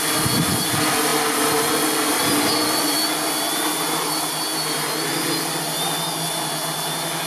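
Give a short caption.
Multirotor drone's electric motors and propellers running as it flies and comes in to land: a steady hum with a faint wavering whine, with wind noise over it.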